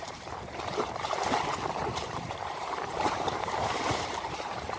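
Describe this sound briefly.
Small sea waves splashing and lapping against a concrete seawall, a steady wash of water that swells and eases.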